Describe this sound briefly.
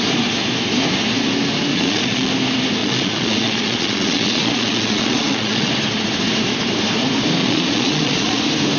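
A field of motocross bikes running together at the starting line, many engines idling and revving in waves.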